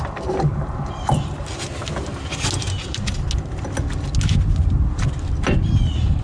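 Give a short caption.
Scattered clicks, taps and knocks of hand work on a truck steering box.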